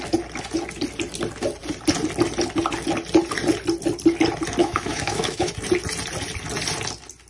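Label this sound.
laundry paste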